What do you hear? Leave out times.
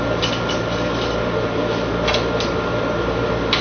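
Loose chainsaw chain (3/8 pitch, .063 gauge) handled on a workbench, its steel links clinking in scattered light clicks, over a steady background hum.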